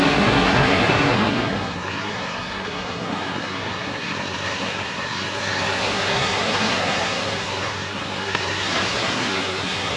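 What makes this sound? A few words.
stones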